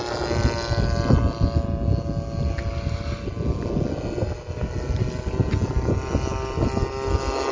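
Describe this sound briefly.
Radio-controlled model airplane's motor and propeller buzzing steadily in flight, the pitch bending up and down as it passes and turns overhead, with wind buffeting the microphone.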